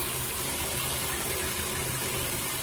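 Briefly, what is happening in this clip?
Water running from a bathroom tap: a steady, even hiss.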